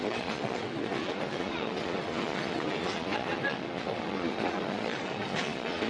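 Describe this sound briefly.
Train running at speed alongside another passenger train on the next track. Steel wheels clatter over rail joints in an irregular stream of clicks over a steady rushing rumble, heard through an open coach door.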